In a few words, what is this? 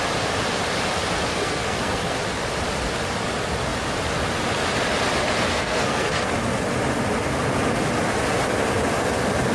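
waves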